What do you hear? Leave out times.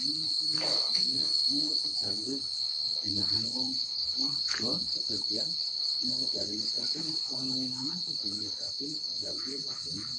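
Night chorus of crickets: a steady, shrill trill with a faster pulsing trill above it, unbroken throughout. Faint low voices and a few short clicks sit underneath.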